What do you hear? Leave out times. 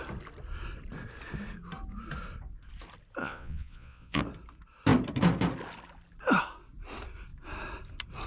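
An angler gasping and breathing hard while fighting a hooked fish from a boat, with water splashing.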